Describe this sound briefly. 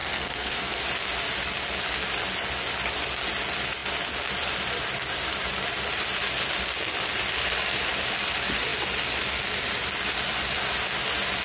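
Sliced cabbage, carrot and mushrooms sizzling as they cook in a stainless steel pot: a steady hiss with scattered small pops.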